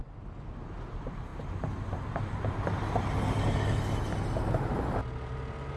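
Road traffic noise with a car coming up and pulling over. The noise builds steadily, then drops away abruptly a little past four and a half seconds in.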